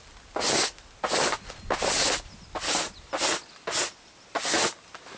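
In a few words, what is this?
hand brush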